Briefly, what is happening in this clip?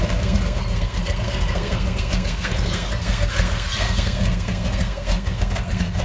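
Engine of a high-clearance swamp buggy running steadily at low revs as the buggy rolls down off a flatbed trailer's ramps.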